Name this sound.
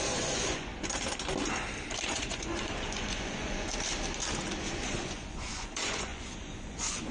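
ratchet wrench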